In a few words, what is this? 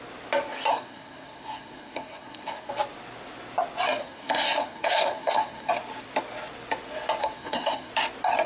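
spoon on can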